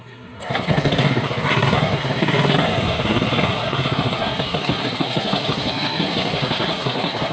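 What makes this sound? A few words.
motorcycle engine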